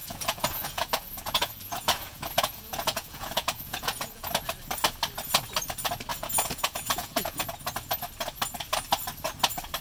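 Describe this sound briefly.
Hooves of a pair of carriage horses clip-clopping steadily on an asphalt road, their beats overlapping in a continuous run.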